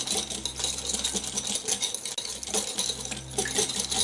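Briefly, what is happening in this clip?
Metal wire whisk beating a thin sauce in a glass bowl: fast, continuous clicking and rattling of the wires against the glass.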